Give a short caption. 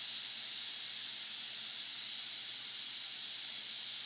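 Steam hissing steadily out of a Breville electric pressure cooker's open pressure-release valve: a quick release of the pressure after cooking, before the lid can be opened.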